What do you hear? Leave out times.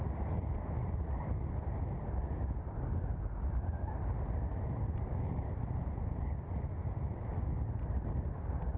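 Wind rushing over the microphone of a camera flying along on a paraglider's winch tow: a loud, steady low rumble of wind noise.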